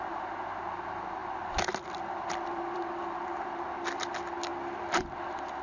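Steady mechanical hum over background noise, broken by two sharp knocks close to the microphone: one a little under two seconds in and another about five seconds in. A few faint ticks fall between them.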